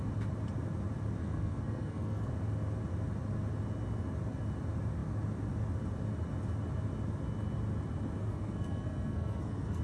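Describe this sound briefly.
Steady, loud cabin noise inside an Embraer E170 in flight: a low drone from its twin GE CF34 turbofan engines and the air rushing past the fuselage, with a few faint steady tones above it.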